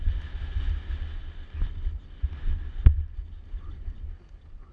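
Wind buffeting the camera microphone on a fast mountain-bike descent over dirt singletrack, with tyres rolling and the bike rattling over the rough ground, and one sharp knock about three seconds in.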